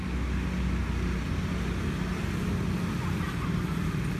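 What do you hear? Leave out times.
Steady low rumble of a motor running.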